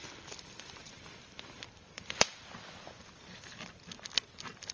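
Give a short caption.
Handling noises: scattered small clicks, crackles and crinkles as hands work a forked stick, sausage slices and plastic wrap on snow.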